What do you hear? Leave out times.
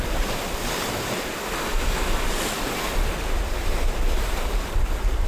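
Choppy sea waves splashing and washing.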